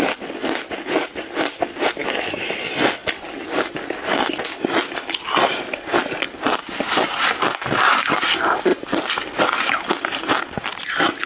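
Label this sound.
ice chewing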